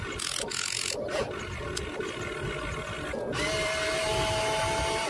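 Electric motors of a Huina RC excavator whining steadily at a fixed pitch as the arm lifts a full bucket, starting a little over halfway through. A loud burst of noise comes about half a second in while the bucket digs into the dirt.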